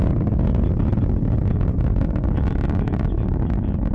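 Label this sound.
rocket engine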